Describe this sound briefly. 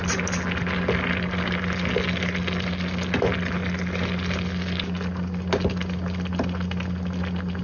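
Kimchi porridge boiling in a saucepan, bubbling and popping over a steady low hum.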